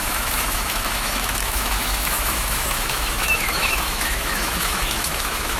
Garden rain
spring rain in garden, birds. distant cars
rain, birds, garden, spring